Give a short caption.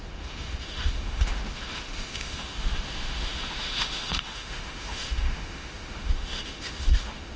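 Buckets of river water being scooped and thrown over an elephant, splashing and sloshing in shallow water, with a low rumble and a few sharp knocks.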